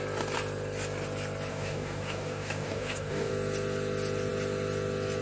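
Steady electrical hum made of several fixed tones, with a higher tone joining about three seconds in, and a few faint clicks.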